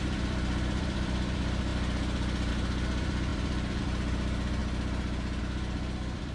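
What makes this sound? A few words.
van engine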